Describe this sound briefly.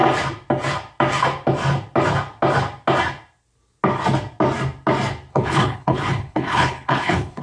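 Hand scraper drawn in quick, even strokes over a glued-up hardwood panel, scraping dried glue squeeze-out off the seams.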